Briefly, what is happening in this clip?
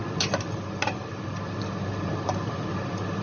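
Diced raw potatoes tipped from a stainless-steel bowl into a frying pan of browned minced pork, giving scattered light clicks and taps.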